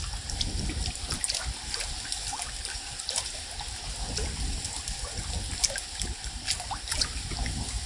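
River water trickling and splashing, with scattered small drips and a steady low rumble underneath.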